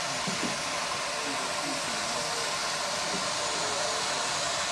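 GWR 2800-class 2-8-0 steam locomotive 3803 moving slowly, with a steady hiss of escaping steam.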